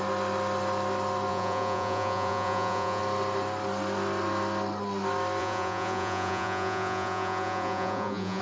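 500 W ER11 spindle motor of a desktop CNC router running at about half speed, its 3 mm bit milling a path through wood: a steady whine made of several tones. The tones shift briefly about halfway through and again near the end.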